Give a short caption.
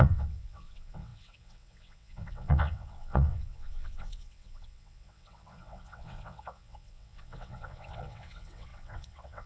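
Kayak paddling: the paddle blades dip and splash in the water stroke after stroke.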